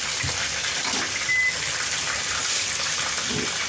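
Wooden spatula stirring thin, watery masala gravy in a hot pan: liquid sloshing over a steady simmering hiss, with a few soft knocks of the spatula against the pan and one brief high tone about one and a half seconds in.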